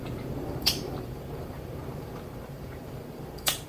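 Two sharp mouth clicks while hard cola candies are sucked and chewed, one about a second in and one near the end, over faint room hum.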